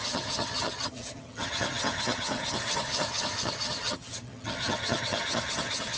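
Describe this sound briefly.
Felt-tip marker scratching across card as a small looping pattern is drawn.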